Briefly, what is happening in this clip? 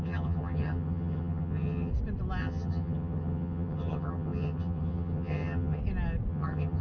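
Steady low road and engine rumble inside the cab of a pickup truck driving at highway speed, with people talking over it.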